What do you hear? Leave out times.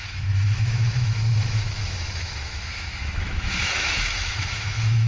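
Wind rushing over a GoPro's microphone as a skier carves down groomed snow.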